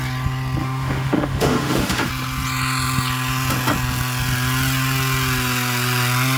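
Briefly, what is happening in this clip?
Powered ice auger's small engine running steadily at high speed while drilling through lake ice.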